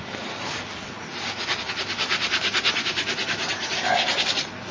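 Hand rubbing quickly over a turned wooden workpiece on the lathe: a fast, rhythmic scratching of about eight or nine strokes a second that starts about one and a half seconds in and stops near the end.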